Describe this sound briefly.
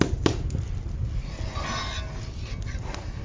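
Wood fire crackling in a hearth: scattered sharp pops over a low steady rumble.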